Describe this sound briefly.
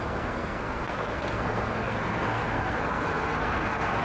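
Yard switcher (small shunting locomotive) running at a distance as it slowly moves a string of 115 series cars.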